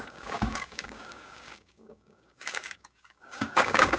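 Subscription-box items and packaging being rummaged through by hand: rustling with light clicks and knocks, a near-silent pause in the middle, then more handling near the end.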